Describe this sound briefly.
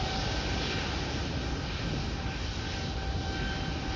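Boeing 777's jet engines spooling up to takeoff thrust: a rising whine that levels off over a heavy, steady rumble.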